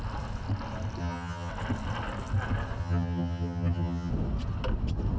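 Roller coaster train climbing the lift hill: a steady low rumble from the lift and the wheels on the track, with wind on the microphone and a few sharp clicks near the end as it nears the crest.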